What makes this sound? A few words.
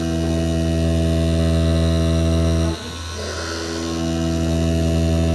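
tattoo machine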